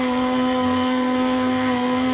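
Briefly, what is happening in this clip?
Countertop blender motor running loud, blending a fruit smoothie.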